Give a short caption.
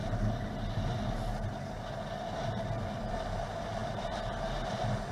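Four-wheel-drive vehicle driving on a sandy desert track, a steady engine and tyre rumble heard from inside the cabin.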